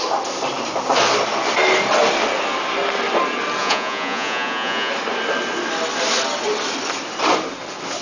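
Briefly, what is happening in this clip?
Inside a KONE Monospace 700 traction elevator car during a run: knocks and rattles from the car and its doors over a steady background noise.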